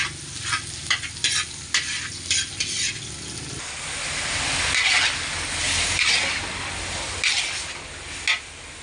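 Chopped garlic and onion sizzling in a hot wok, scraped and stirred with a metal spatula. Then chicken pieces are stirred in the wok, with the spatula knocking sharply against the wok about once a second.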